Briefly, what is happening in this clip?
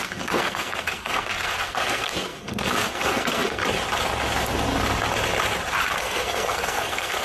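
Skis scraping and chattering over thin, crusty snow and slush on pavement, with many sharp clicks and knocks.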